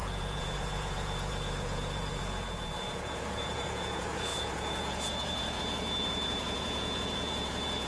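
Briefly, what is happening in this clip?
Cummins NHC 250 14-litre six-cylinder diesel of an M923 5-ton military truck, heard from inside the cab as it pulls forward.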